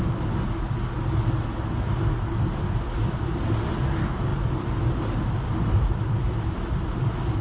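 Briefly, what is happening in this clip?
A car driving steadily on an asphalt highway: a continuous low rumble of tyres on the road and the car running, with no sudden events.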